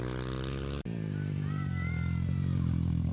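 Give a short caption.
Motorcycle engines revving hard as dirt bikes accelerate, in three short cuts. In the last cut the engine climbs steadily in pitch as the bike pulls away.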